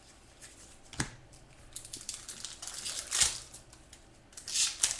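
Plastic wrappers of 2012 SP Authentic football card packs crinkling and tearing as the packs are opened by hand. A sharp click comes about a second in, and louder rustles come around three and a half seconds and near the end.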